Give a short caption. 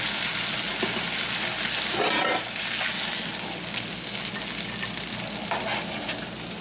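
Catfish fillets sizzling in butter in a frying pan, with a plastic spatula scraping and tapping in the pan as the cooked fillets are broken apart and lifted out.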